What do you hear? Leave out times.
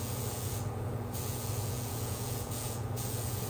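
Compressed-air paint spray gun hissing in bursts, with short breaks as the trigger is released, over the steady drone of the spray booth's fan.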